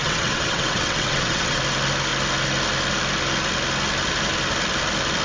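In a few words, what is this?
car engine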